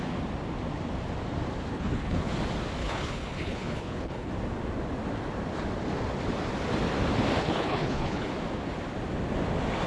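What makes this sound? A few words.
ocean surf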